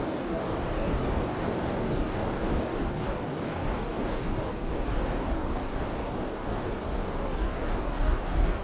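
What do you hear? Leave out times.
Ocean surf breaking and washing up the sand.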